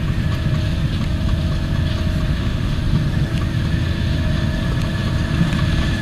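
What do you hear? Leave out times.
Ropa Tiger 4 sugar beet harvester running steadily as it lifts beets, heard as a steady low engine drone with a faint steady whine of machinery over it.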